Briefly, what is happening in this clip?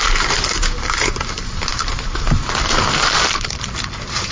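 Foil wrapper of a trading-card pack crinkling and rustling as it is torn open and handled.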